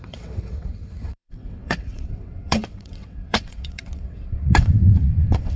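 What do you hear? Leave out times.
Machete chopping dry wooden sticks on the ground.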